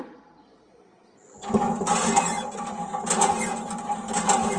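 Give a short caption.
A cow mooing.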